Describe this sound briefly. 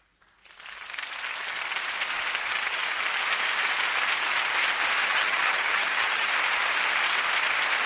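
A concert audience applauding.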